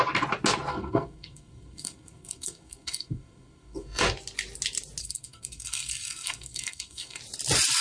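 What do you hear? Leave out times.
Plastic bag crinkling as hands squeeze beads out of it into a glass dish.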